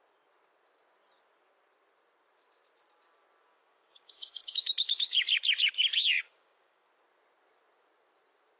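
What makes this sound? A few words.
bird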